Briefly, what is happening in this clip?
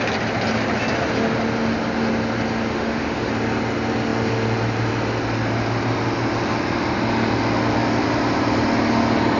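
Dronningborg 4500 combine harvester running while it harvests, its engine and threshing machinery growing steadily louder as it comes toward the listener.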